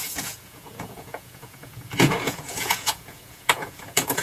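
Fingers picking at and pulling open a cardboard advent calendar door: faint scratching and small taps, with one sharp click about two seconds in and a few lighter clicks near the end.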